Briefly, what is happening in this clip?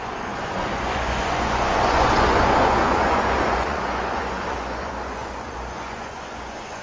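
A vehicle passes.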